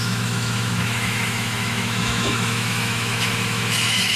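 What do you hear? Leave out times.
Flexible-shaft rotary tool running with a steady hum.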